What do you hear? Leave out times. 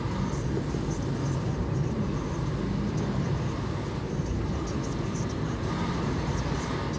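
Steady engine and tyre road noise heard from inside a car's cabin while driving.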